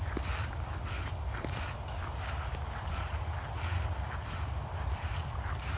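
Soft footsteps through grass, about two steps a second, over a steady high drone of insects and a low rumble.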